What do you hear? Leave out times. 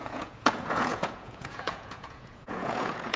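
Skateboard wheels rolling over stone paving and a brick-tiled bank, with a steady rumble.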